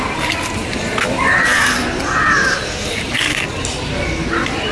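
Crows cawing: harsh calls, two together about one and a half seconds in and another near the end, with a couple of sharp clicks in between.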